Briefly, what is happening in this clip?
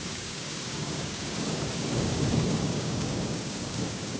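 Thunderstorm.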